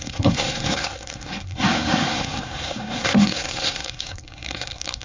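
Crinkling rustle of a jewellery design album being fetched and opened on a desk, with two light knocks, about half a second and three seconds in.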